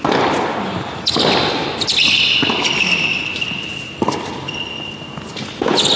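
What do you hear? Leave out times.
Tennis rally on an indoor hard court, starting with a serve.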